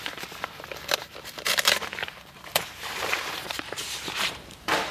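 Rustling, scraping and irregular clicks of a deployed driver's airbag being cut free from the steering wheel with a razor blade and pulled out.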